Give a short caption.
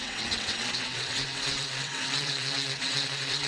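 Tricopter's electric motors and propellers whining steadily, picked up by the camera on the frame.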